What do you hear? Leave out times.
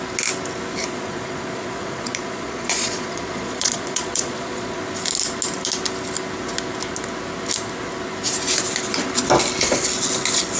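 Tiny solder balls being swept across a BGA reball stencil by a fingertip, ticking and skittering in irregular bursts, with loose balls spilling and pattering into the bowl below.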